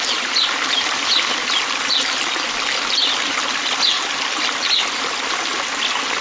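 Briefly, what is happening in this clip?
Steady rushing noise like running water.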